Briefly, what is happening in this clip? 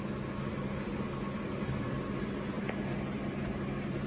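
Automatic napkin tissue production line running: a steady machine hum with held low drone tones and a few faint clicks.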